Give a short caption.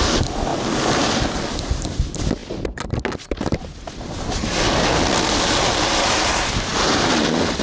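Snowboard sliding and carving on groomed snow.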